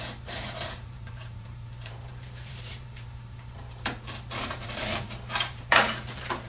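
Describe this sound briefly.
Box cutter slicing through corrugated cardboard, an irregular series of short scratchy strokes with a few longer drawn cuts.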